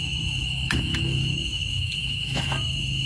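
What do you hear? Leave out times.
Metal cookware and a portable gas stove being handled.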